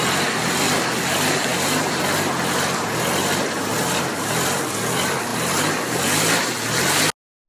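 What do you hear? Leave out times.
1992 Toyota 4Runner driving through deep mud: the engine runs steadily under load while the tyres churn through the mud. It comes in several stretches split by three brief cuts, with two quieter spells.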